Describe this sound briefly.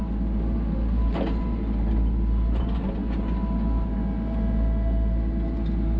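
Sany SY35U mini excavator's diesel engine running steadily under digging load, with its steady pitched hydraulic whine and a few sharp clanks from the bucket and boom as it works the soil.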